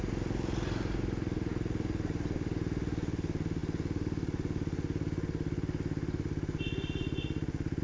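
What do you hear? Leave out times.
KTM Duke motorcycle's single-cylinder engine running steadily while riding along, heard from the bike.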